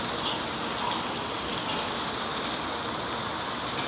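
Steady background noise of a Shinkansen station platform, with a few faint clicks.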